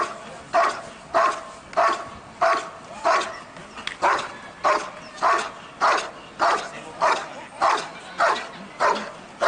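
Belgian Malinois barking steadily and rhythmically, about one and a half barks a second, as it guards a helper holding a bite sleeve in protection training.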